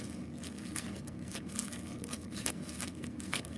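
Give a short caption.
Clear slime being kneaded by hand in a ceramic bowl: many irregular sticky clicks and pops as the stiff, just-activated mix of clear glue, hand soap and borax solution is squeezed and pulled apart.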